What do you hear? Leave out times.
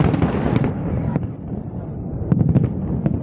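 Aerial firework shells bursting in a rapid, irregular series of bangs.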